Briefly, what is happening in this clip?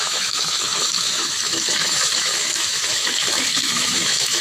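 Tofu cubes deep-frying in hot oil in a pan: a steady sizzle with many tiny pops, while a slotted spatula stirs and turns them.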